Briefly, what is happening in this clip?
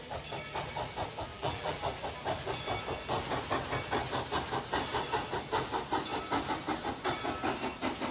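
Dollywood Express steam locomotive working hard, its exhaust chuffing in a fast, even beat.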